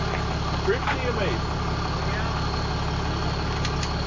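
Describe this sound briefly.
Tow truck engine idling, a steady low hum throughout.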